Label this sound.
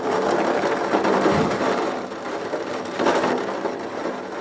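wind and rain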